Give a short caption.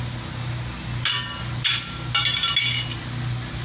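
Metal clinks and clanks of old truck brake parts being handled during removal: two single knocks, a quick rattle of several hits.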